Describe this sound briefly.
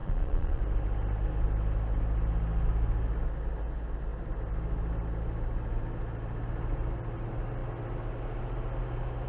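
Car driving, heard from inside the cabin through a windscreen dashcam's microphone: a steady deep rumble of road and engine noise, with a faint engine hum that drifts a little in pitch as speed changes.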